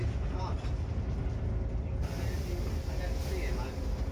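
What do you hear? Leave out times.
Volvo B7TL double-decker bus's six-cylinder diesel engine running on the move, heard from the lower deck, its note rising and falling as the bus pulls and eases off.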